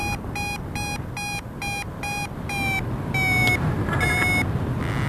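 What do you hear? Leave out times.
Paraglider variometer beeping its climb tone.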